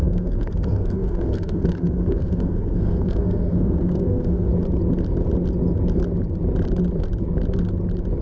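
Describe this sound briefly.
Cyclocross bike being ridden over rough off-road ground: a steady loud rumble of wind and tyres on the microphone, with frequent small rattles and clicks from the bike.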